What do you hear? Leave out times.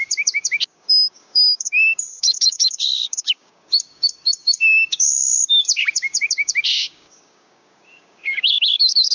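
Sparrows chirping.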